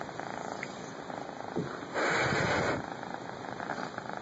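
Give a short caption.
Kitten purring close up while being petted, a fast steady rattle that comes and goes.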